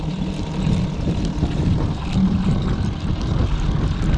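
Boat motor running steadily at trolling speed, a low even hum.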